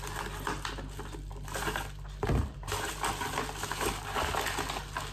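Packaging and small items handled on a tabletop: rustling with light clicks and clinks, and one louder knock about two and a half seconds in.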